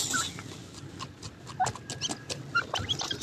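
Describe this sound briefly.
Grey francolins dust-bathing in dry soil: repeated bursts of rustling, scattering dirt as the birds flap and wriggle in the dust.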